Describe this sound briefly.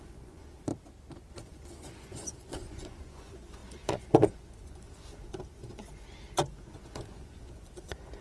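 Scattered small clicks and taps of a metal heatsink being worked loose and handled on a ZX Spectrum circuit board.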